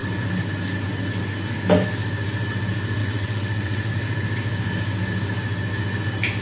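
A steady machine hum with a constant hiss, and one short knock about one and a half seconds in.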